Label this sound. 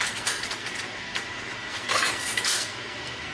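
pots and pans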